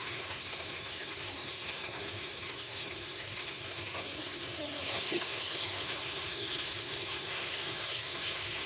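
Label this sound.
frying food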